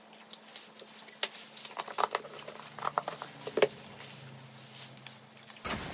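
Table knife scraping chocolate spread out of a jar and spreading it on a bread roll: soft scrapes with scattered clicks and a few sharp taps of knife and jar on the plate and counter, over a low steady hum. Near the end it cuts abruptly to a loud, steady rush of outdoor noise.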